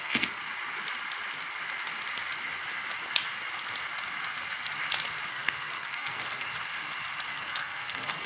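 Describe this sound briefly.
Steady hiss of water heating in a wok.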